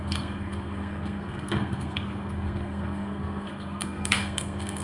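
Cooked crab shell being cracked and picked apart by hand: scattered small cracks and crunches, the loudest cluster about four and a half seconds in, over a steady low hum.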